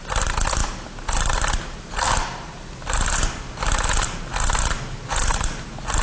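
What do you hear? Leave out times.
Solari flip clock's number flaps flipping over one after another as its mechanism is wound forward by the setting knob.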